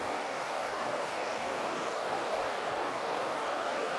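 Water rushing steadily, a dense even hiss with no breaks.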